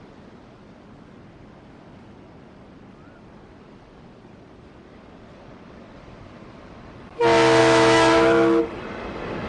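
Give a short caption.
Passing passenger train sounds its horn in two loud blasts.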